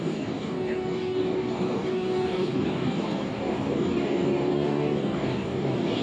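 A boat's motor running steadily, growing gradually louder.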